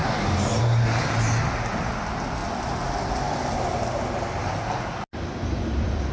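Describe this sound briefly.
Street traffic: a car passing close by.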